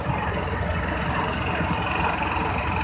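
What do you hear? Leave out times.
Steady engine noise from a fire engine standing by at a workshop fire, with short shouted calls over it.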